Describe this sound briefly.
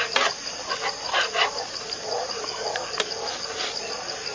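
Metal ladle stirring and scraping through simmering chili sauce in a frying pan, in a repeating rhythm with several sharp clinks against the pan. Insects keep up a steady high pulsing drone behind it.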